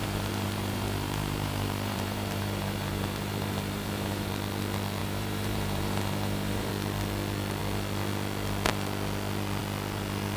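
Steady electrical hum with a hiss of static on the audio of an analog FPV video feed, unchanging throughout, with a single sharp click about eight and a half seconds in.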